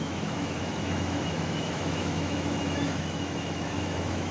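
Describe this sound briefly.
Heavy diesel machinery running steadily under load: a wheel loader and a Hitachi EX1200 hydraulic excavator working coal, a deep engine drone with a thin steady high whine over it.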